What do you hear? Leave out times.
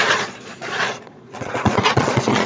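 Close-miked rustling, scratching and crackling as a small white package is handled right by a sensitive microphone, an irregular run of dense crackles and clicks.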